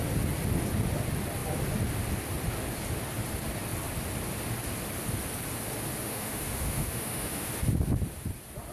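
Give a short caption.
Torrential rain pouring steadily.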